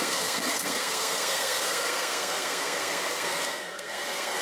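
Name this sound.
hair dryer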